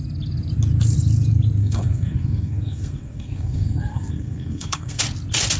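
Outdoor fishing ambience: a steady low rumble with a few faint bird chirps, and a light plop as the baited fishing rig drops into the water about two seconds in. Several sharp clicks or knocks come near the end.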